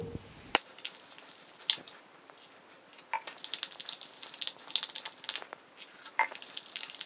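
Wooden spoon stirring thick gram-flour batter in a plastic bowl: short wet scrapes and taps of the spoon, sparse at first, then quick and continuous from about three seconds in as the flour and water are worked together.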